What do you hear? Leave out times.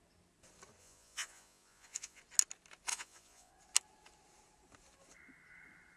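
Scoped bolt-action hunting rifle being loaded by hand.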